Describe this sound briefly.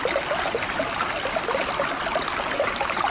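Steady running water, like a flowing stream, with fine splashing and no rise and fall.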